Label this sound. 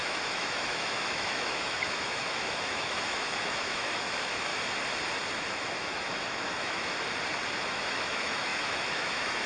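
waterfall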